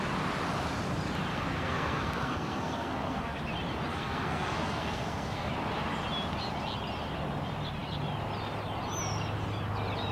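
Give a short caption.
Outdoor ambience: many small birds chirping.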